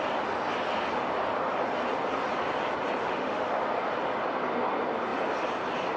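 Jet airliner engine noise: a steady, even rushing sound that holds at one level.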